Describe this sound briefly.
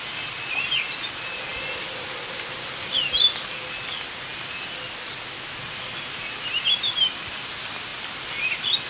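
Steady light rain falling on forest foliage.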